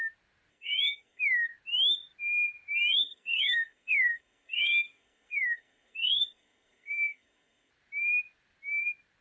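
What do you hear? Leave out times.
Troupial (João-pinto) singing: runs of short, clear whistled notes, some rising and some falling, repeated in quick phrases with brief pauses between them.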